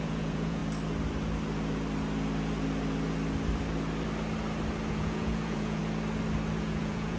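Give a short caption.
A fan running: a steady whirring hum with a rushing noise and a low drone under it.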